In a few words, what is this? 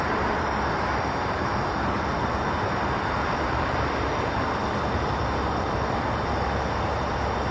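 road traffic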